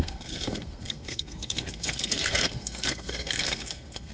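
Small plastic bag of screws crinkling and rustling irregularly as a hand rummages through it.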